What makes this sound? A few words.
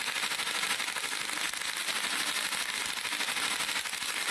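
Tesla coil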